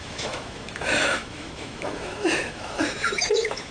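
A man laughing helplessly in breathy, near-silent bursts rather than voiced laughs: one long breathy burst about a second in, then a quicker run of short bursts in the last second and a half.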